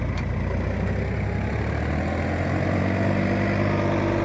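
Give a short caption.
Sonalika Sikandar DI RX 50 52 hp tractor's diesel engine working under load as it drags a loaded trailer through soft mud where it is stuck.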